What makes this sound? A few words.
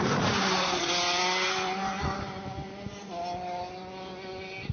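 go-kart engine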